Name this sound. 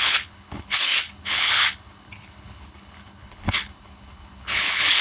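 compressed air can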